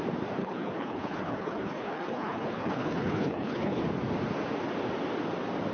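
Ocean surf washing onto a sandy beach, a steady rushing noise.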